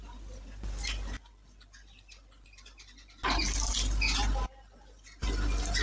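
Close-up eating sounds: wet chewing and small smacking clicks of a mouth, with fingers mixing rice and curry. They come in stretches that cut in and drop away abruptly, with near-quiet gaps between.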